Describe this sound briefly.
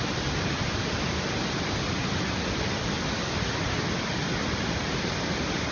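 Iguazu Falls and the rapids above them: a heavy volume of water rushing and pouring over the falls in a steady, unbroken rush.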